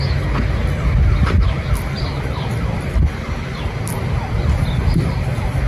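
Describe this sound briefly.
A horse eating hay from a feeder box, with dull low thumps a few times.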